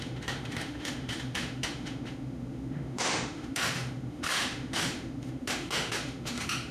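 Metal hand-operated flour sifter being worked over a mixing bowl, sifting flour and cocoa powder: a run of short scraping strokes of its wire agitator against the mesh, about two to three a second, faint at first and much louder from about two and a half seconds in.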